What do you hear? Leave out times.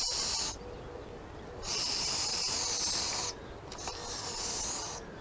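Little owl owlets giving repeated rasping hisses, the chicks' food-begging call.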